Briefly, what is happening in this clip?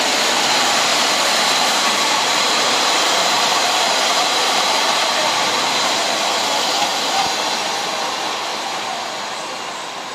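EF65 electric locomotive hauling two KiHa 47 diesel railcars past on the rails.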